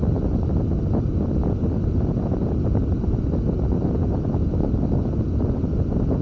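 Wind buffeting the camera's microphone aboard a catamaran under sail: a steady, loud, low rumble with no let-up.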